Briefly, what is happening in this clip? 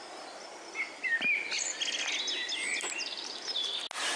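Birds chirping and singing.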